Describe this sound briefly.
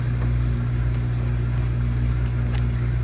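Steady low machine hum with a constant pitch, and a few faint light clicks from a small metal chain being handled.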